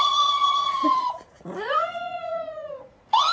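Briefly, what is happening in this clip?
Chihuahua howling.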